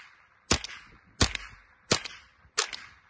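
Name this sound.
rifle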